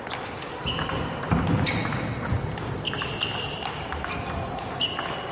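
Table tennis rally: the ball clicking off paddles and table in quick succession, with short high shoe squeaks on the court floor and a dull thump about a second in.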